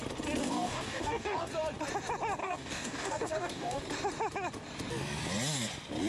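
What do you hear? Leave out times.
Enduro motorcycle engines idling.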